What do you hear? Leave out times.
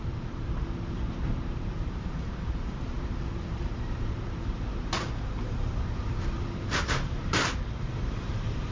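Street traffic rumbling steadily.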